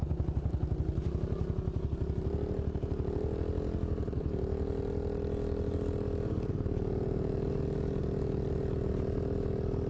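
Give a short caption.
Dirt bike engine running hard as the bike is ridden over a rough dirt track, its pitch rising and falling with the throttle.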